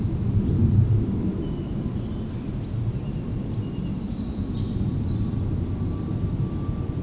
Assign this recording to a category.
Soundscapes > Nature